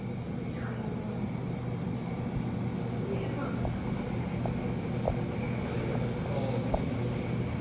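Helicopter hovering overhead with an aerial saw (a vertical boom of circular saw blades) slung beneath it on a long line: a steady low drone.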